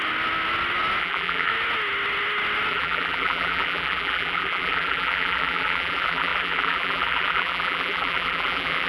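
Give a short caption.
A 600cc race motorcycle's engine at speed, heard onboard, its revs rising and falling through the corners under a steady rush of wind noise.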